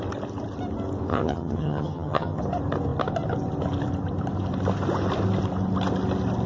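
A flock of American coots and gulls calling and splashing on the water. Short sharp calls and clicks come throughout, over a steady low hum.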